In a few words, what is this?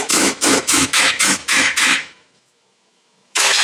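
power hammer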